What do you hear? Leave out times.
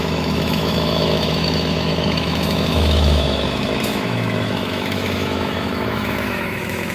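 Chainsaw running up in the tree as the climber cuts the hickory trunk.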